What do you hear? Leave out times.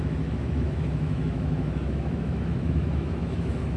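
Street traffic.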